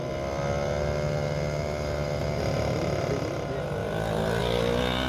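Vintage Jawa scooter's small two-stroke engine running as it rides slowly past, its pitch rising slightly near the end.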